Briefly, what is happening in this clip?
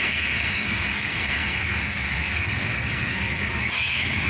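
Covered hopper cars of a freight grain train rolling past, with a steady low rumble and a continuous high-pitched wheel squeal.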